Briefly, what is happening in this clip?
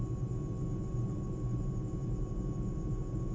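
Helicopter turbine engine and rotor running steadily: a constant low drone with a steady high whine over it.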